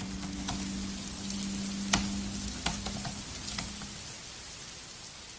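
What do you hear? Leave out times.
Steady rain with the scattered clicks of typing on a Dell laptop keyboard and a low steady hum underneath.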